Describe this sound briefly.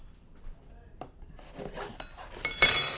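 Cardboard shipping box handled on a granite countertop: scattered light taps and knocks.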